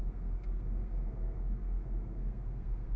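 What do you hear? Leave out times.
Cabin sound of a 2016 VW Golf GTI Performance cruising steadily: a low, even drone from its 2.0-litre turbocharged four-cylinder mixed with tyre and road noise.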